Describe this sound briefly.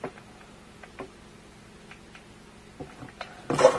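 Light clicks and small taps from handling a hot glue gun against picture frames on a tabletop. There are faint scattered ticks.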